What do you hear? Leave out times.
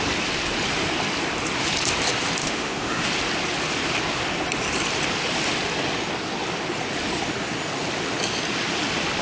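Steady rushing of a stream. A few short crisp crunches sound over it as a knife cuts through crusty grilled bread rolls and steak on a stone.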